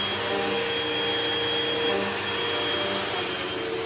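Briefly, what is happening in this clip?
Red bagless upright vacuum cleaner running over carpet: a steady motor hum with a thin high whine above it, the tone wavering slightly as it is pushed back and forth.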